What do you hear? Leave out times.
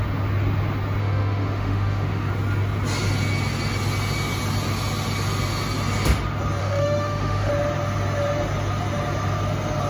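Pizza vending machine running its mechanism after baking, moving the finished pizza into a box for dispensing.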